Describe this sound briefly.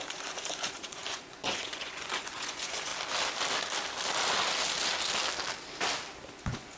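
Packaging crinkling and rustling as the next swimsuit is pulled out and handled, in irregular bursts with a few sharp snaps.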